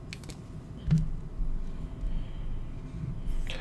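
Marker tip on a whiteboard: a few light taps and short strokes as a small cross of axes is drawn.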